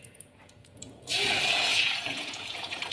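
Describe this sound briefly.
A few faint clicks of a metal spatula.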